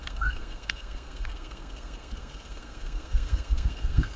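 Footsteps and brushing through dry undergrowth: a few sharp twig snaps in the first second and a half, then a run of dull thuds near the end, over a faint steady high tone.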